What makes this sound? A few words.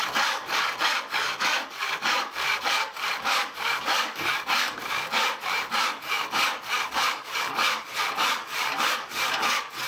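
handsaw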